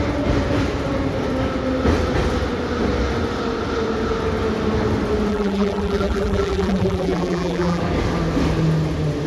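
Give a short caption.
Moscow Metro 81-717.5/714.5 'Nomernoy' electric train heard from inside the car as it brakes into a station.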